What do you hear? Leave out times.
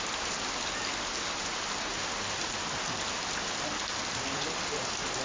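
Heavy rain falling steadily in a dense, even hiss.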